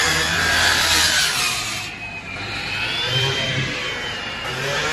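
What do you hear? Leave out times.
Gas-powered rotary rescue saw running and cutting into a car's trunk lid, its engine pitch rising and falling as the blade works through the sheet metal. The saw is cutting the trunk open to reach a fire inside.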